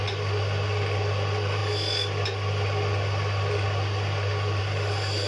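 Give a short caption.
Wood lathe running with a steady low hum while a turning chisel scrapes into the spinning wooden blank, cutting grooves.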